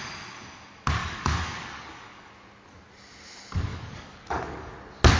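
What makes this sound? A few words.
basketball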